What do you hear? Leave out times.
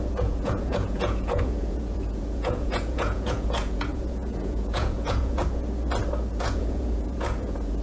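Chef's knife chopping celery on a wooden cutting board.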